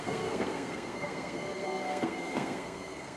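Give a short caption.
Keikyu 2100-series electric train pulling out of the station past the platform.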